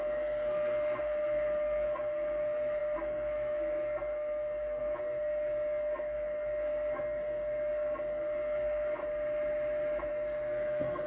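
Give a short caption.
The WWV time signal on 25 MHz, received in AM on a Yaesu FTdx10 transceiver.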